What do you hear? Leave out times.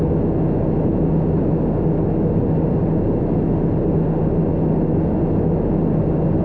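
Daher TBM 960 in flight: the steady drone of its Pratt & Whitney PT6E turboprop engine and five-blade propeller, heard in the cabin, with a constant low hum and no change in pitch or level.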